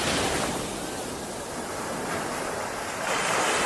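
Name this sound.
waves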